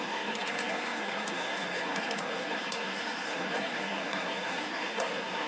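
Steady hiss with a faint hum, and a few faint small clicks from a small screwdriver driving the hard-drive bracket screws into a MacBook Pro.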